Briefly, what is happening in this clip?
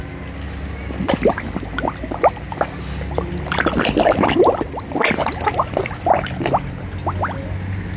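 Koi splashing and mouthing at the water surface in two flurries of quick wet splashes.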